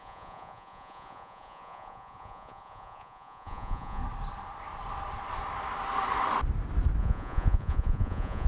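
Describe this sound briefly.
Time-trial bicycle setting off: sharp clicks and ticks from the bike as the rider clips into the pedals and pulls away.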